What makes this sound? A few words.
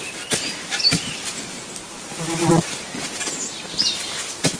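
hand tool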